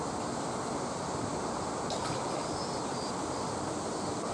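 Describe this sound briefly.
Wind blowing across the microphone over a steady harbour ambience.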